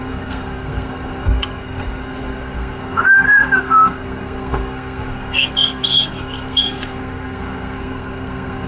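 Whistling: one note that rises and falls, about two and a half seconds in, then four short higher chirps a couple of seconds later.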